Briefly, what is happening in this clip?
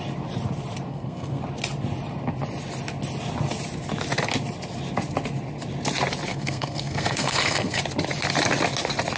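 A sheet of printer paper being folded by hand: rustling and crinkling as it is bent over, with sharper brief rasps from time to time as the folds are pressed flat.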